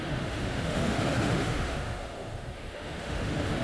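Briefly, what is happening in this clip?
Small waves breaking and washing up on a sandy shore.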